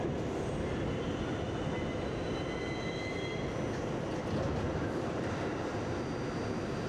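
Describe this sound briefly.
R68 subway car running loud through a tunnel, heard from inside the car, with a falling whine and brief wheel squeals as it slows into a station.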